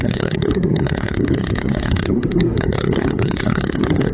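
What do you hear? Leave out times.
Wind buffeting the microphone of a camera mounted on a moving bicycle, over the bike's rolling noise.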